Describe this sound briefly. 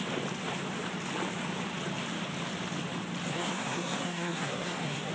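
A boat under way: its engine hums steadily beneath the rush and splash of the bow wave cutting through the water, with wind buffeting the microphone.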